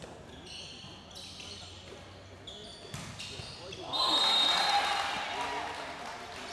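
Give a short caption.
Indoor volleyball match with crowd chatter echoing in a large hall and scattered knocks of the ball being struck.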